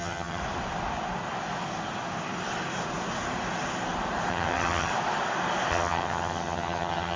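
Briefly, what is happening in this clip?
Steady rushing noise from the launch-tower area.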